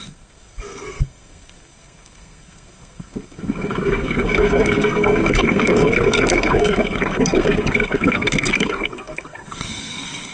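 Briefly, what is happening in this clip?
Scuba diver breathing through a regulator.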